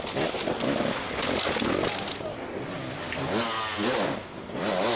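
Enduro motorcycle engine revving in short blips, its pitch rising and falling several times, with a louder rough stretch about one and a half seconds in.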